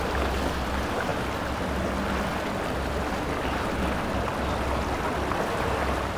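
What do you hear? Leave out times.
Steady rushing noise of wind and water with a low rumble of boat engines underneath.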